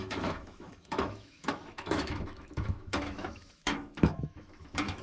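Irregular metallic knocks, scrapes and rattles of a propane tank being worked into a metal grill, with one sharper knock about three-quarters of the way through.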